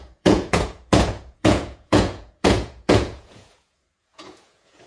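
Rubber mallet striking the door-sill weather strip and trim of a Ford Explorer door opening, seating its retaining tabs. About eight sharp knocks, roughly two a second, stop about three and a half seconds in, followed by a couple of faint taps.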